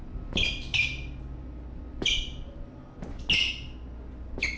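About six short, sharp high-pitched sounds from a film clip, spaced irregularly, each starting suddenly and fading within a fraction of a second; the two loudest come in the middle and near the end.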